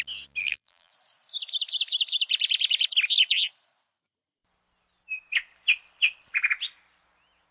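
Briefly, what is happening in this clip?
Birds calling in separate bouts of rapid repeated chirps and trills, with dead silence between the bouts.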